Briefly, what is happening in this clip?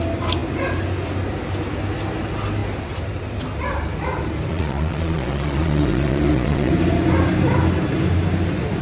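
American Bully dogs barking.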